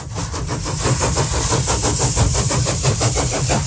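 A steam engine running, its regular exhaust beats coming about seven times a second over a hiss, fading up from silence.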